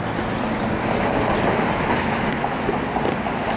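Steady outdoor noise of wind on the microphone and traffic, with light crackles and clicks from a cardboard box being handled.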